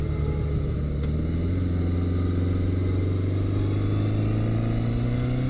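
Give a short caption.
The 1980 Yamaha XS1100 Special's 1100 cc four-cylinder engine pulling the bike along the road.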